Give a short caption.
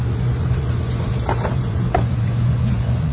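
Steady low hum of a running machine.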